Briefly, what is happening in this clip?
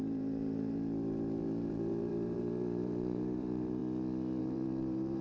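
Small four-stroke moped engine running steadily as the bike is ridden. Its pitch climbs slowly.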